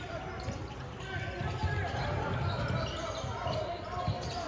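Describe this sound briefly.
Basketball bouncing on a hardwood gym floor with the running thumps of play, amid voices of players and spectators echoing in a large hall.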